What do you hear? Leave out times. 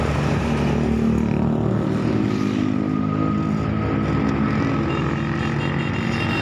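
Vespa scooter engine running continuously.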